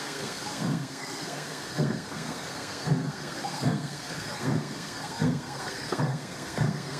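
C class 0-6-0 steam locomotive working a train away from a start: its exhaust beats sound over a steady hiss and quicken from about one a second to nearly two a second as the train gathers speed.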